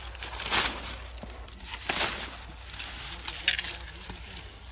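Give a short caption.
Dry, flattened silage corn stalks and leaves crackling and rustling in irregular bursts as they are grabbed, bent and pulled by hand.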